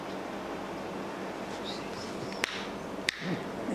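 Steady hall hum, then three sharp finger snaps beside a man's ear in the last second and a half, testing his hearing after prayer for deafness.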